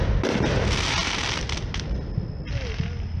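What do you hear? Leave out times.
Aerial firework shells bursting overhead.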